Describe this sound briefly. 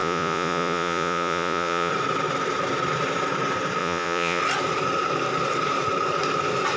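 Loud, steady mechanical drone with a constant high whistling tone running unchanged throughout, and faint scrapes of a metal ladle stirring thick rendang in an aluminium pan.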